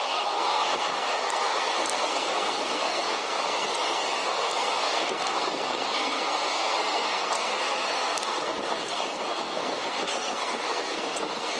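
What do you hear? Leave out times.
JR Freight EF210 electric locomotive and its train of container flat wagons passing through without stopping: a loud, steady rumble with the clickety-clack of wheels over the rail joints.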